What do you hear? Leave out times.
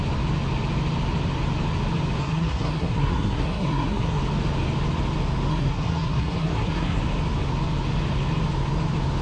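Helicopter running steadily, a loud unbroken low drone with a fainter steady higher hum over it.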